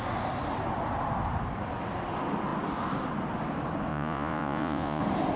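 Steady rumble of distant vehicle noise that slowly grows louder.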